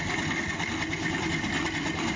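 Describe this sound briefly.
Steam road roller and steam traction engine working at walking pace, hauling a railway wagon on a low-loader: a steady mechanical running sound throughout.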